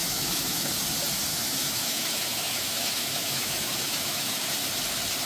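Water pouring and splashing off a large water wheel: a steady rushing hiss.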